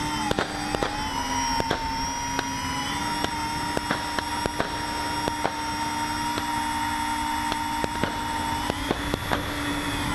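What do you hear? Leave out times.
Quadcopter's electric motors and propellers whining, heard through the onboard camera, the several tones sliding up and down as the throttle changes. Sharp fireworks cracks and pops go off throughout.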